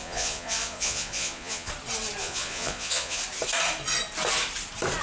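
Heavy knife chopping fish on a wooden block: one sharp chop at the start, then a quick run of chops near the end.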